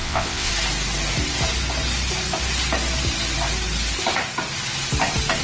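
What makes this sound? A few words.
frying pan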